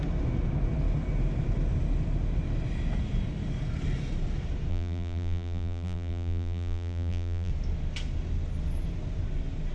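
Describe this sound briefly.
Steady low rumble of a car's engine and tyres heard from inside the cabin while driving slowly in traffic.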